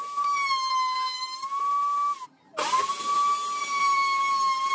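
Table-mounted router running with a steady high-pitched whine while a wooden ring is fed around its bearing-guided trim bit. The whine drops out for a moment about two and a half seconds in, then returns with a quick rise in pitch.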